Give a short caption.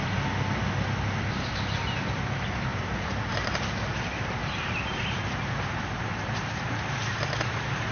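Outdoor ambience.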